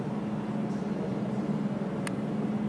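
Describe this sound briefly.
Desktop jewelry fiber laser welding machine running with a steady hum, and a few sharp ticks scattered through it.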